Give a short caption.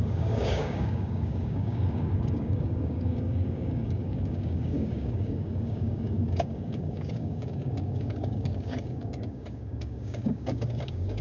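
Mazda MX-6 heard from inside the cabin while driven gently: a steady engine and road rumble, the engine pitch drifting up and down.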